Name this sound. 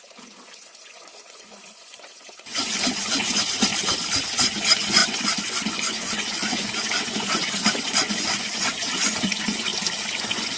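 knife scraping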